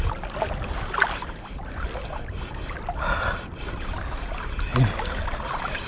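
Sea water sloshing and lapping close to the microphone, with a low rumble underneath.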